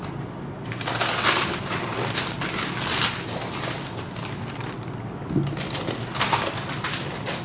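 A large sheet of paper rustling and crinkling as it is spread out and smoothed by hand on a table, in two spells of handling.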